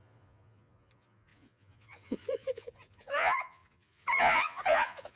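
A dog barking a few short times, the calls starting about two and a half seconds in and loudest a little after four seconds.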